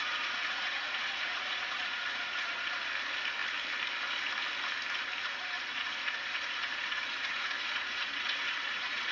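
A large crowd of students cheering and clapping: a steady dense noise with faint voices shouting through it.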